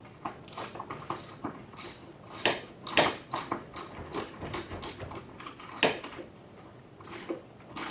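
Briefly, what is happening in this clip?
Socket ratchet clicking in short, uneven runs, mixed with small metal knocks, as the mounting screws of a wall-mounted garage door opener's bracket are driven into the wall.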